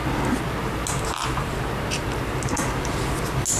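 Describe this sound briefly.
Small plastic Lego pieces being handled and clicked together: a scattering of light, irregular clicks.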